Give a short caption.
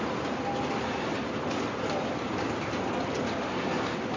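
Cut-flower stem conveyor machine running steadily, with a continuous mechanical clatter of many small clicks and rattles.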